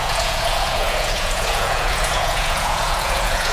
Konsul-Smidt-Straße, Bremen, Germany - Echoey tunnel
Recording the echoey sounds of water in a tunnel.
Deutschland, 14 May